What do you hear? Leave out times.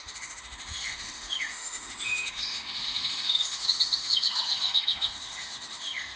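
A wren singing near its nest box.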